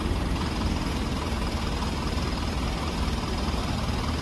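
Water tanker truck's engine idling steadily, heard close up.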